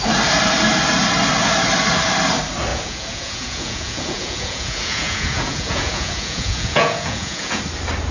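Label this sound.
steam locomotive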